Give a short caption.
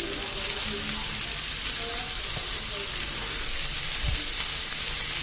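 Wagyu beef burger patties sizzling on the ribbed plate of an electric grill, a steady frying hiss.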